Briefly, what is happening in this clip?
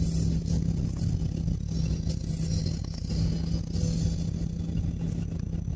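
A car's running noise heard from inside the cabin while driving: a steady engine hum over low road rumble, with tyres hissing on wet asphalt.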